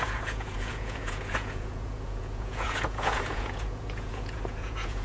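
Paper pages of a colouring book being turned by hand: a few soft rustles, the longest about two and a half seconds in, over a steady low hum.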